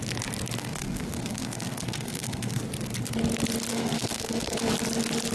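Snow crunching in quick, irregular crackles as it is trodden or handled. A steady low hum joins about halfway through.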